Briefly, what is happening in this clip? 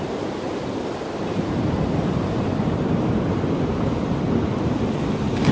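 Creek water rushing through a narrow granite channel.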